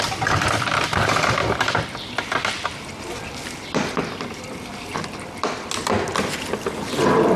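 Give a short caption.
Sporadic sharp clicks and scraping as a screwdriver bit works the Torx screws of a plastic wheel-arch liner and splash shield.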